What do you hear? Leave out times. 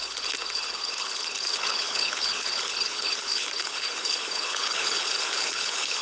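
Engine idling at about 1,000 rpm, heard from inside the cab, with a steady, rapid mechanical ticking and rattling over a hiss.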